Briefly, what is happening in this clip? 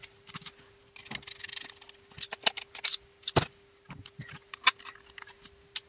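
Small metal hardware being handled on a table: screws and nuts clinking in a metal tin, with scattered clicks and a few sharper knocks as a drilled panel is picked up and moved. A faint steady hum lies underneath.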